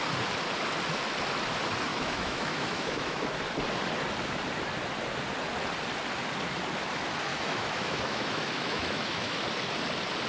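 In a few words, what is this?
stream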